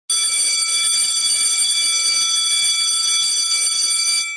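A loud, steady alarm tone, several pitches sounding together, holding for about four seconds and then fading out.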